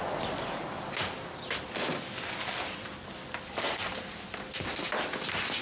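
Footsteps on a hard kitchen floor: a man walking away, heard as a series of short, irregular knocks and taps that begin a little under one and a half seconds in.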